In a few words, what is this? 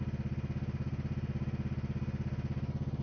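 excavator engine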